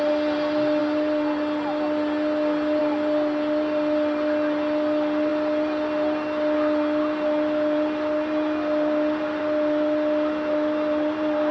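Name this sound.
voice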